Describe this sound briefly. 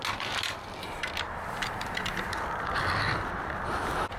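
Utility knife cutting through thick ribbed rubber matting along a straightedge: irregular scraping, dragging strokes with crackles and clicks. The rubber is tough to cut.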